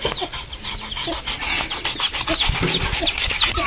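Chickens calling faintly: a scatter of short, falling chirps, with many light clicks and taps.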